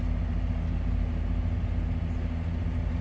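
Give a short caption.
John Deere 7520 tractor's diesel engine idling steadily with a low hum while it warms up on a cold morning.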